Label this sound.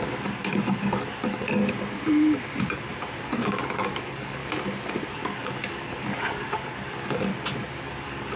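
electrical wires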